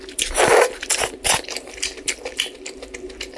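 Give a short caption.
A person eating noodles from a bowl of noodle soup.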